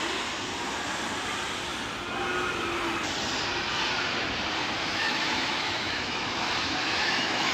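Steady loud din of an enclosed pig barn, a dense hiss with no clear single source and a few faint short tones coming through.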